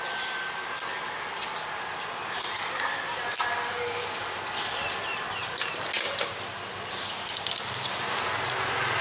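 Scattered small clicks and taps of plastic parts and hand tools being handled, the sharpest about three and a half and six seconds in, over a faint low hum that grows toward the end.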